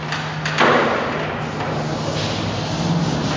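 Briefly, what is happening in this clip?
Metal knocks and thumps as a man climbs a steel step ladder at the mouth of a concrete mixer drum.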